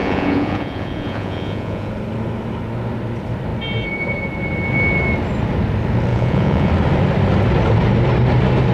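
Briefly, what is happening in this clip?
A street tram running, its motor whine rising in pitch as it gathers speed.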